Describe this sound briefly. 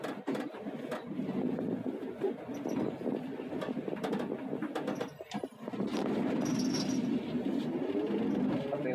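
Engine and cabin noise inside a small minivan moving slowly while being steered, with clicks.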